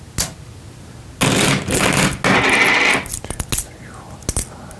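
Copper pennies clinking as they are set into a small tinfoil boat that already holds a pile of pennies. There is a dense run of clinks from about one and a half to three seconds in, then a few single clinks.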